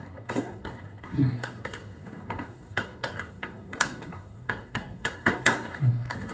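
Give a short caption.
Irregular sharp clicks and light knocks of hand work on a consumer unit, plastic and metal parts and wires being handled.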